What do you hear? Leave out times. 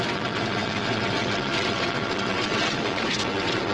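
TYM 574 tractor's diesel engine running steadily under load while its PTO-driven flail mower shreds thick grass, weeds and bark.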